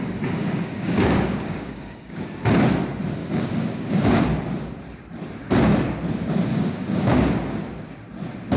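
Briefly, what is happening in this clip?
Marching band drums (bass drums and snares) playing a steady marching cadence.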